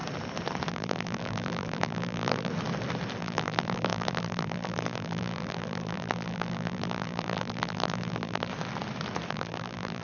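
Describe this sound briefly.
Double-stack intermodal container cars rolling past.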